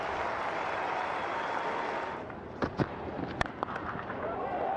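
Cricket ground crowd applauding, dying away about two and a half seconds in. A few sharp knocks follow, the sharpest about three and a half seconds in, the crack of bat striking ball, and the crowd noise swells again near the end as the ball is struck high toward the deep fielder.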